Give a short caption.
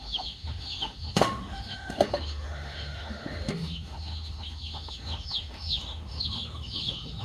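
Many chicks peeping rapidly and continuously, high-pitched, with a hen clucking a few times.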